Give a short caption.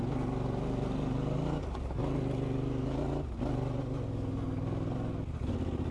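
Adventure motorcycle engine running while riding a dirt trail, its pitch shifting up and down with the throttle.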